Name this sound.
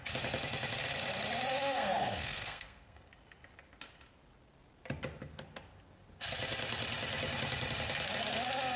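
impact wrench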